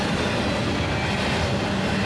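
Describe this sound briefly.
Double-stack intermodal freight train passing close by, its steel wheels running over the rails in a loud, steady rush with squeals.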